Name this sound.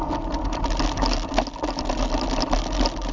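mountain bike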